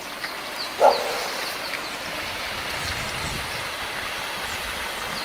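A dog barks once, about half a second in, with faint high chirps in the background.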